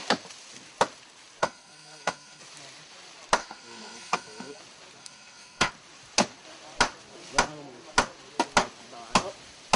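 A hand tool striking wood in a run of sharp blows, about one every half second, with two short pauses and the blows coming closer together near the end.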